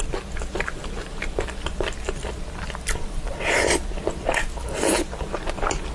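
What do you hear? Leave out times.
Close-miked eating sounds: a person chewing braised kimchi, pork and soft tofu, with a steady run of small wet mouth clicks and a few louder bites and smacks scattered through.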